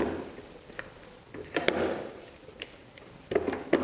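Silicone spatula scraping around a stand-mixer bowl and stirring thick cream cheese batter by hand: three scraping strokes about a second and a half apart, with light clicks against the bowl.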